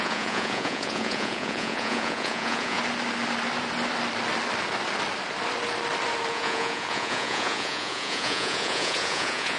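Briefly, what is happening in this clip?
Heavy rain pouring down in gusty wind, a dense steady hiss, with cars swishing past on the wet road.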